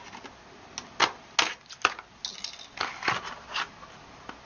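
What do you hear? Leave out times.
Stiff plastic blister packaging being worked open by hand: irregular sharp crackles and clicks with a couple of short pauses. Later the plastic crinkles along with the cardboard backing and the drive's anti-static bag.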